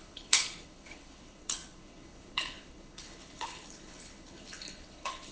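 Watery kokum mixture poured from a steel pot through a plastic strainer into a bowl, dripping and trickling, while a steel spoon clicks and scrapes against the pot about once a second.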